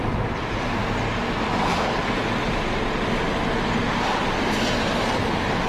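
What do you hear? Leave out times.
A moving car's road noise: a steady rumble of tyres and engine, with a few faint brief knocks.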